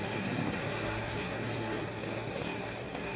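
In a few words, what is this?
street traffic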